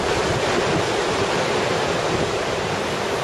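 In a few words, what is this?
ocean surf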